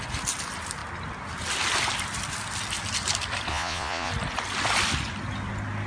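Water sloshing and splashing around a corgi as she wades out and starts to swim, a steady wash that swells twice.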